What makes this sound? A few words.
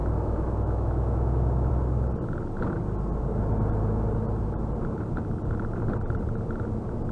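truck engine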